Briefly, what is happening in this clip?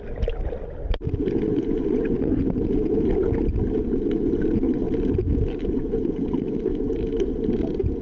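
Muffled, steady rushing and gurgling of water heard through a camera's underwater housing.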